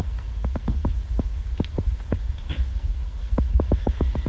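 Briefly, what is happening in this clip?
Low, steady rumble of wind buffeting a handheld phone's microphone.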